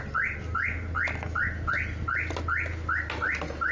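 A rapid, regular series of short high chirps, about three a second, over a steady low hum, with a few sharp clicks in between.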